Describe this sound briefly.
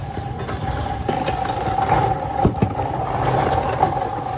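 A motor running steadily with a constant hum, with scattered clicks and clatters over it.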